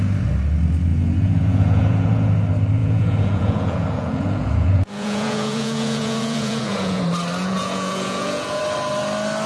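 Off-road 4x4 engines. First, a loud, steady low engine sound under load. About halfway there is an abrupt cut to another engine running with a whine that dips and then rises in pitch.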